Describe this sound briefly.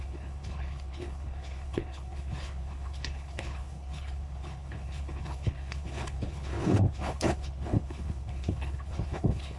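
Hands squeezing and kneading soft butter cookie dough in a bowl: intermittent sticky squelches and light knocks against the bowl.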